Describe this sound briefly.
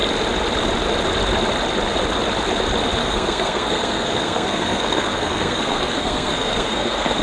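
A forest stream running steadily, a continuous rush and gurgle of water, with a faint steady high-pitched tone over it.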